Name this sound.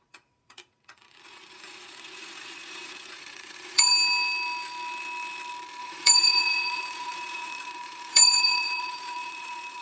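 bell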